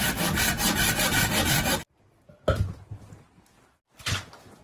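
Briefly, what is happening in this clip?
Hand saw cutting through a wooden pole in quick, even back-and-forth strokes.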